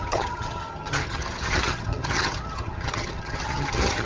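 Clear plastic wrapping crinkling and rustling in irregular bursts as a new motorcycle front fork tube is handled inside its bag, after a sharp click just after the start.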